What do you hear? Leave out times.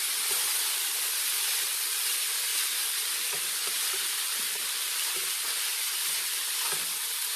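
Rice and chopped spinach sizzling in coconut oil in an electric cooker pot in stir-fry mode, turned over with a wooden spatula that scrapes the pot bottom now and then.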